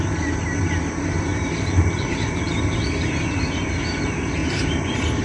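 Steady chorus of insects in the undergrowth with thin, unbroken high tones, and faint, scattered bird chirps over it.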